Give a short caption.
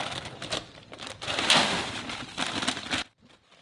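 Plastic bags of frozen vegetables crinkling loudly as they are handled and shaken out into a plastic tub.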